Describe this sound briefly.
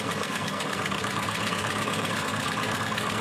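1957 Ferguson FE-35 tractor's four-cylinder engine idling steadily.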